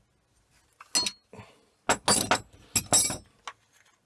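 Sharp metallic clinks and clicks as an old float-valve body and its end cap are handled and unscrewed: a single click about a second in, then two tighter clusters around two and three seconds in.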